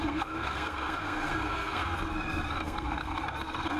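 Off-road race truck engine running hard at high revs, the pitch holding with small rises and dips, over heavy low rumble from the rough dirt track, heard from inside the cockpit.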